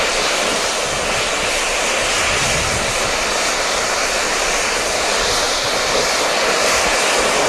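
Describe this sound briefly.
Luypaers Kamado Dragon fountain cake.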